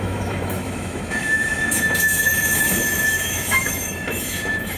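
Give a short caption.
GT22 diesel-electric locomotive pulling out, its engine running with a steady low drone as it passes.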